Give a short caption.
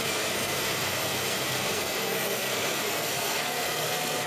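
Mobile wood chipper running under load as wood is fed in, engine and chipping drum making a loud steady drone with chips blowing out the spout.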